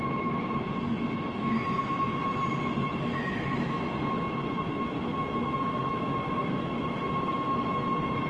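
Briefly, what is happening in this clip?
Breda A650 subway train pulling into an underground station and rolling past along the platform: a continuous rumble of the cars on the rails, with a steady high-pitched whine held at one pitch over it.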